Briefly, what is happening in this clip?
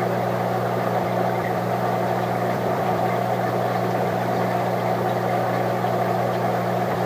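Aquarium pump motor humming steadily: a low electrical hum with a fainter higher tone over it, unchanging throughout.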